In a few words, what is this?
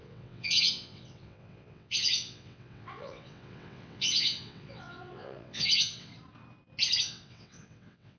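lovebird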